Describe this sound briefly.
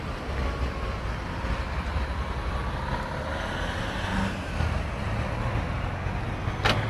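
Steady road-traffic and vehicle engine rumble on a city street.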